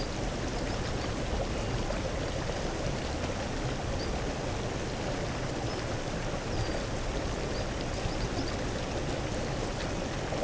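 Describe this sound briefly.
Steady running-water noise, like a stream, with faint short high chirps now and then.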